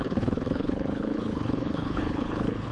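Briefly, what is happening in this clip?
Adventure motorcycle engine running under way on a dirt forest track, its note shifting up and down with the throttle.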